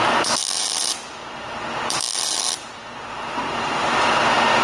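MIG welder laying short tack welds on steel tubing: two bursts of arc crackle, each under a second long, the first about half a second in and the second about two seconds in. A steady hiss grows louder between them.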